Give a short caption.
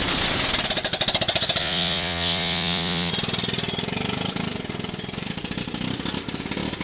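The small engine of a hand-built car running loudly close by, with a fast, even pulsing beat.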